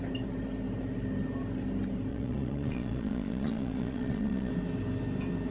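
Steady low electric hum of a kitchen appliance motor, with a few faint ticks.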